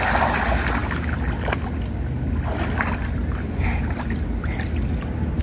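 Pool water splashing as a swimmer ducks under for a front flip, loudest about half a second in, then settling into quieter lapping and sloshing. A steady low rumble runs underneath.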